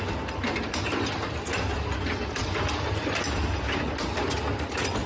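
Honeycomb charcoal briquette punching machine running: a steady low motor hum with repeated metallic clanks and knocks from the punching and mould-table mechanism, about two a second.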